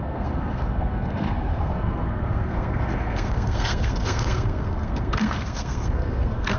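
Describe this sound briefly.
Gloved hand scraping black muck and debris off a magnet-fishing magnet, with a few short scrapes and clicks over a steady low rumble.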